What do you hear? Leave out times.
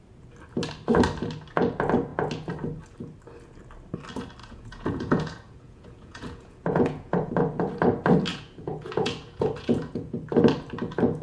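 A Weimaraner eating dry dog food from a plastic bowl with a large slow-feeder ball in it.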